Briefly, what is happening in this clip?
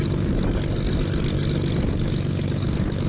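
Two-seat Spitfire's Rolls-Royce Merlin V12 engine running steadily on the ground, a deep even drone with the propeller turning.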